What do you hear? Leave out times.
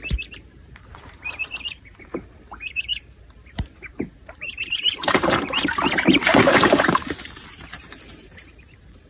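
Australian wood duck ducklings giving short high peeps and splashing in a shallow plastic paddling pool as they swim and bathe.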